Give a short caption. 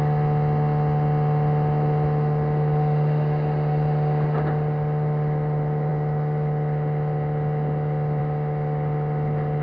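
Small outboard motor running steadily at cruising speed while the boat is under way, a constant droning hum that holds one pitch throughout.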